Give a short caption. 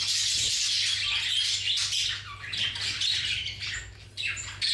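A rainbow lorikeet chattering and squawking as it rummages and tosses through a pile of wooden popsicle sticks, the sticks clicking and clattering against one another in quick, irregular bursts.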